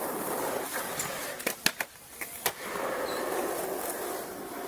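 Wheels rolling across a concrete skatepark ramp in two long runs, with a quick series of sharp clacks and knocks from landings and coping hits between them, a little under two seconds in.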